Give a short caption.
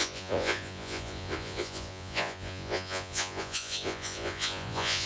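Chopsticks clicking and scraping against a ceramic bowl in many small, irregular taps, with close-up chewing of rice and peppers.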